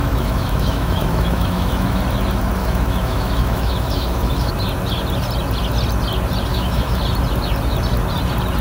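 Many small birds chirping rapidly in quick high notes, growing busier about halfway through, over a steady low outdoor rumble.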